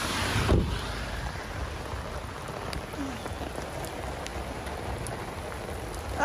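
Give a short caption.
Steady rain falling on wet pavement.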